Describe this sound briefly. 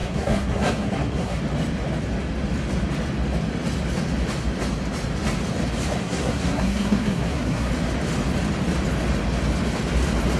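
A BNSF freight train of covered hopper cars rolling past: a steady noise of steel wheels on rail, with repeated clicks and clacks as the wheels cross rail joints.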